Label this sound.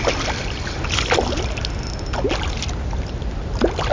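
fish splashing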